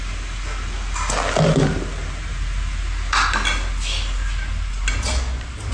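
A glass lid set onto a metal cooking pot with a clatter about one and a half seconds in, followed by a sharp clink and a few lighter metal clicks over a steady low hum.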